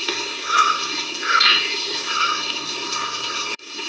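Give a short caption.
Chicken pieces frying in oil with onions and green chillies in a wok, a steady sizzle. A few sharp clicks stand out above it.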